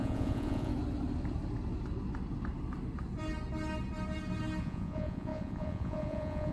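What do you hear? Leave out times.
Tractor engines running as tractors drive past.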